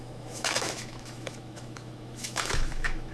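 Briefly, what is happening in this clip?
A small deck of affirmation cards being shuffled by hand.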